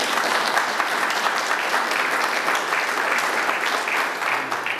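Applause: many hands clapping steadily, tailing off near the end.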